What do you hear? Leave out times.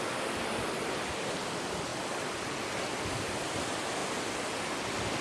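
Waterfall pouring: a loud, steady rush of falling water.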